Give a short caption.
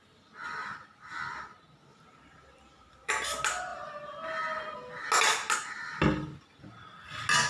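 A metal spoon clinking and scraping against a stainless steel serving bowl while chutney is scooped out: a few sharp metallic clinks.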